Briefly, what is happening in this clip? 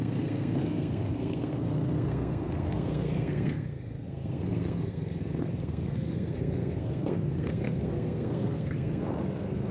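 Quad bikes and dirt bikes passing close one after another, their engines running continuously and revving up now and then.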